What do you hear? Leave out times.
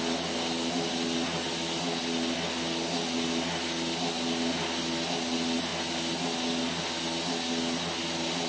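Haas CNC mill cutting 1018 steel with a 3/8-inch carbide end mill at over 11,000 rpm and high feed: a loud, steady machining whine of several tones over a continuous hiss.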